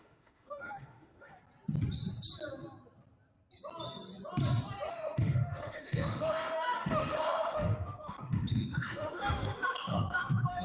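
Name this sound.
basketball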